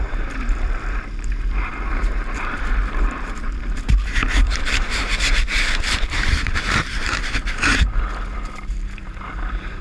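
Trash can lid scraping and sliding over snow while towed, with wind rumbling on the microphone. From about three and a half to seven and a half seconds in, a stretch of louder scraping with knocks and jolts as the lid bumps along.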